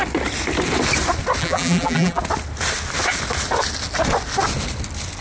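A flock of young barred hens clucking in many short calls, thinning out in the last second or so.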